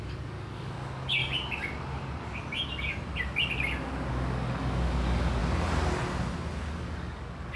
Koh Samui, birds in a courtyard
Koh Samui, oiseaux en cage dans une cour intérieure.